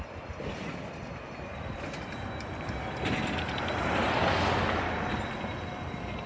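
Battery-electric city bus passing close by: its tyre and running noise swells to a peak about four seconds in, then fades, with a faint high whine through the loudest part.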